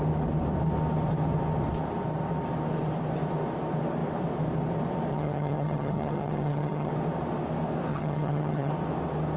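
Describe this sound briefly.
Sanyo Electric Railway electric train running along the line: a steady rumble of wheels on rail with a constant hum from the running gear.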